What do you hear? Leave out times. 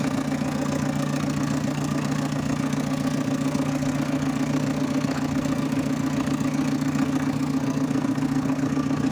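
Tractor engine idling steadily with an even knocking pulse.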